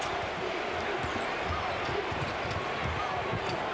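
Steady arena crowd noise with a basketball thudding on the hardwood court a few times as it is dribbled.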